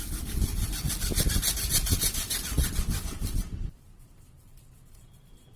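Hacksaw cutting through a PVC water pipe with rapid back-and-forth rasping strokes, stopping abruptly about three and a half seconds in.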